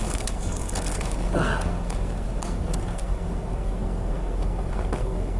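Metal climbing hardware (carabiners, rope wrench and pulley) clicking and clinking against the rope as a tree climber shifts his rigging, over a steady low hum, with one short rising squeak about a second in.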